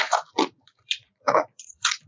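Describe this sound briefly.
Flexible aluminium foil duct hose crinkling and crunching as it is handled and pushed onto a fitting, in short irregular crackles.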